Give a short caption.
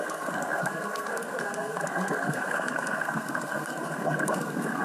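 Underwater ambience on a rocky reef: a steady crackling and rumbling from small rocks rolling across the sea floor as the current and tide move them.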